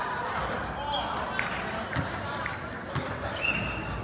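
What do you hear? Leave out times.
Basketball bouncing on a hardwood gym floor at intervals during play, over a murmur of players' and spectators' voices in a large, echoing gymnasium.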